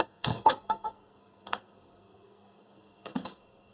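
Metal kitchen pots and utensils clinking and knocking: a quick run of knocks in the first second, the loudest about half a second in, then a single clink and a short cluster of knocks a little past three seconds in.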